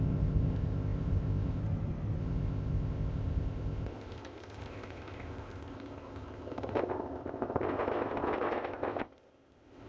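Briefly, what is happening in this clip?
Road and engine noise inside a moving car's cabin.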